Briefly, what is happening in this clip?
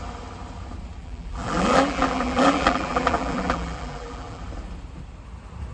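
2020 BMW X6 M50i's twin-turbo 4.4-litre V8 exhaust, loud, idling steadily between about six quick throttle blips, each rev climbing sharply and dropping straight back to idle.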